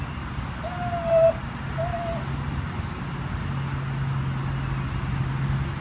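Two short cooing animal calls, a longer one about half a second in and a shorter one about a second later, over a steady low hum that grows a little louder in the second half.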